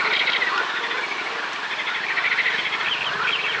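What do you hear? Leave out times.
A chorus of pond frogs croaking.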